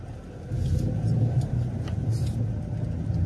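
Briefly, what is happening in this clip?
A car driving.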